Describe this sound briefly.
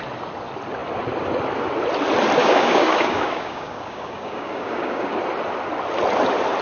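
Sea surf.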